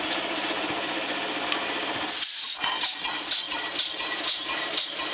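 A vertical single-cylinder stationary steam engine running on compressed air. A rapid mechanical chatter comes first; about halfway through there is a short hiss of air, and then the engine's regular exhaust puffs or knocks come about four times a second.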